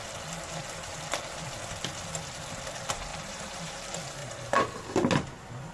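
Pork and carrots simmering in a frying pan, a faint steady sizzle with scattered small pops. About four and a half seconds in, a glass lid is set on the pan with one clank and a short rattle.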